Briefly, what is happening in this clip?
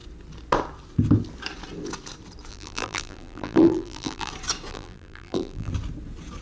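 Trading-card hobby box being opened by gloved hands: rustling and tearing of packaging.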